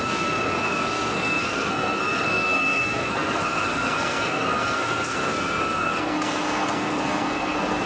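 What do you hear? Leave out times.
Machinery of a biscuit production line running: the tray conveyor and oven line make a steady, loud mechanical noise with a high whine throughout.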